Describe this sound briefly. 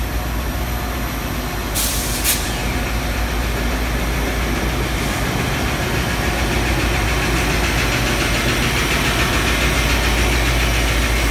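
Metra commuter train passing close by: diesel locomotive engine rumbling steadily with the running noise of the bilevel cars' wheels on the rails, and a few sharp clicks along the way.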